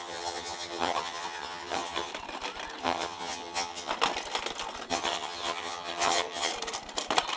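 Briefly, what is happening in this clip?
A plastic toy animal rolling around the spiral track of a baby's activity toy, a continuous fast clattering rattle of plastic on plastic.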